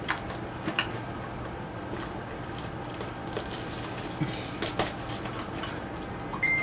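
Gloved hands handling a trading-card box and tearing off its plastic shrink-wrap: scattered crinkles and small taps over a steady low hum, with a short high beep near the end.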